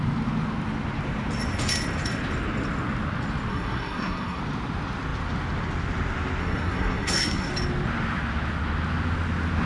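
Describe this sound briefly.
Discs striking the metal chains of a disc golf basket.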